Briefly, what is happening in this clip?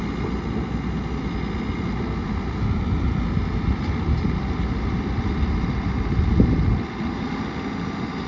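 2016 Bobcat E55 mini excavator's diesel engine running under hydraulic load as the boom, arm and bucket are worked, its loudness swelling and easing with each movement. Occasional short metallic knocks come from the moving attachment.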